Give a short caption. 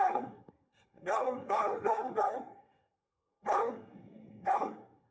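Dog barking.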